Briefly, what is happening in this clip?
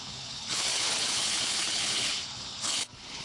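Pneumatic impact wrench hammering on a car's front wheel fastenings during CV joint replacement. It comes in four rattling bursts.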